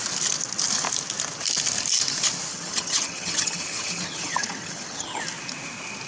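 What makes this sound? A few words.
leaves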